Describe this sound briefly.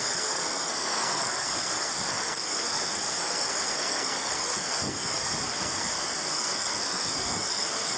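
Waterfall.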